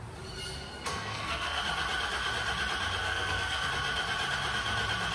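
BMW E30 engine being started after years of standing. It comes in suddenly about a second in and then runs steadily for several seconds.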